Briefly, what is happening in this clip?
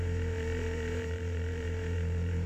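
Onboard sound of an Align T-Rex 550 electric RC helicopter in flight: motor and gear whine over the main rotor's chop.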